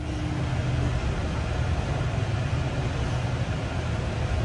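Steady low rumble of a bus engine and running gear heard from inside the bus's cabin.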